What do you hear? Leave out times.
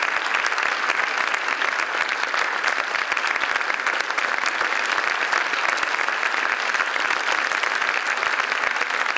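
Theatre audience applauding steadily: many hands clapping in an even, unbroken patter.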